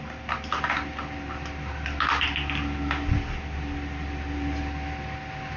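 Cats batting small plastic toys on a tile floor: a run of light clicks and taps, thickest about two seconds in, then falling quiet.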